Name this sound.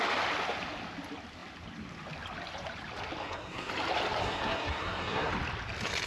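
waves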